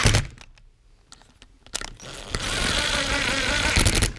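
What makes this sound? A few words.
power drill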